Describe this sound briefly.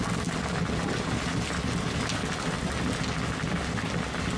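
Lasagna sauce bubbling and sizzling in a clay baking dish, with soft crackles from a wood fire.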